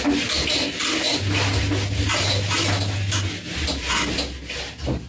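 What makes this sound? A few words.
whiteboard eraser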